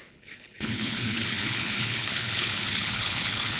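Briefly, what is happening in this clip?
Idlis frying in butter on a hot tawa, sizzling steadily.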